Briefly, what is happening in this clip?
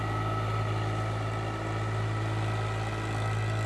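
TAFE tractor's diesel engine running steadily under load while tilling a wet field.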